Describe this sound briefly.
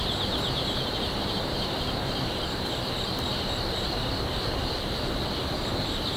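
Night insect chorus: crickets trilling steadily in a high pulsing band.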